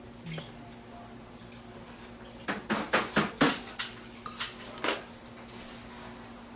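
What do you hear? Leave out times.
Metal utensils clinking and tapping against stainless steel bowls and food bins while bibimbap bowls are filled with toppings.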